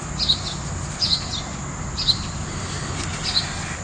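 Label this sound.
insects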